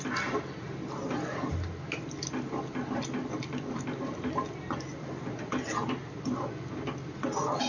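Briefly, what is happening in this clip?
Water being added to a cooking pan of methi gravy, running and splashing, with scattered metal clinks and knocks from the pan and utensils.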